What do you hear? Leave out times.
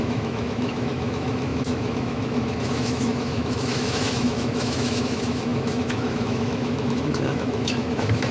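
Steady low mechanical hum of a running motor, holding several level tones.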